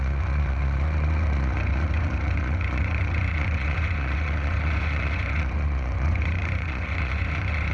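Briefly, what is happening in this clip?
Motorboat engine running steadily under way, with a steady low hum, over the rush of water from the wake.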